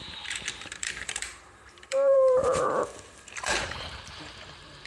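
Light clicks of die-cast toy cars knocking against a porcelain toilet rim, a brief wavering squeal, then a sharp splash a little over three and a half seconds in as a toy car drops into the water of the toilet bowl.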